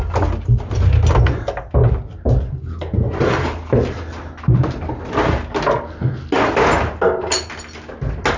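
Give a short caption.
Footsteps going down wooden stairs into a basement: a long run of uneven thuds and scuffs on the treads.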